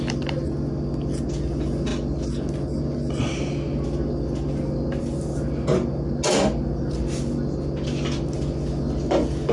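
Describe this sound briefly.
Scattered clicks and taps of a rigid plastic card holder and a trading card being handled while the card is worked into the holder.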